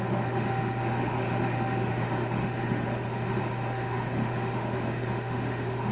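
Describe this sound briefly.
A steady machine hum with a few held tones over a soft hiss, unchanging throughout.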